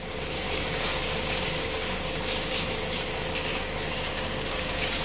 Sound effects > Other mechanisms, engines, machines
clip auto (20)
Auto, Avensis, Toyota